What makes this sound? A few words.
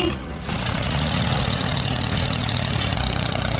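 toy excavator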